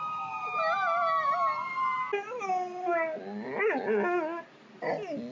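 A beagle howling in one long drawn-out note that falls slowly in pitch. About two and a half seconds in, a different dog takes over with a run of short, wavering whining howls.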